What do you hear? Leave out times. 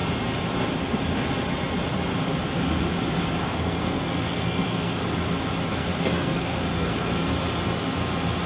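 Steady shop background hum of machinery and ventilation, even throughout, with a few faint ticks.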